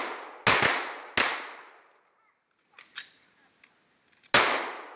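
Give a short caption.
Handgun shots from two shooters firing in quick succession, about twenty in all, each with a short echo.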